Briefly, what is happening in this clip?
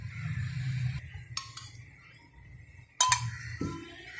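Crows cawing over and over in the background, while utensils knock against a frying pan on a gas stove: three sharp clinks.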